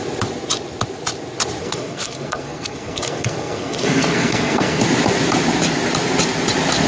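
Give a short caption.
Wooden pestle pounding chillies and garlic in a coconut-shell mortar.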